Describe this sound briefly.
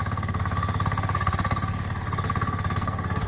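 MACAO CT1 mini excavator's small diesel engine running steadily under load while it digs a trench, with a higher whine that swells now and then as the machine works.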